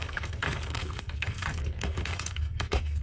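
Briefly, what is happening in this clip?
Blocks of dyed gym chalk crushed and crumbled by hand: a dry, crumbly crunching with frequent sharp cracks as pieces snap apart.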